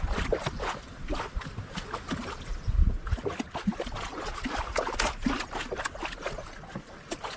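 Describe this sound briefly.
Canoe paddles dipping and splashing in the water.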